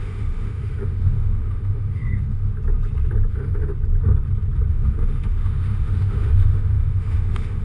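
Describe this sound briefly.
Car driving along a wet, muddy lane, heard from a camera mounted on the outside of the car: a steady low rumble of wind buffeting the microphone over tyre and road noise.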